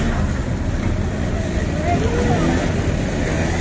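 Steady low rumble of a car engine running close by, with a faint voice about halfway through.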